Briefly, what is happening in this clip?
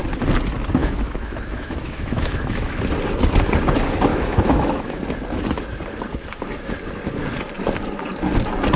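Mountain bike rolling fast down a dirt trail: a steady rumble of tyres on the ground, broken by frequent rattles and knocks as the bike goes over bumps, swelling and easing with speed.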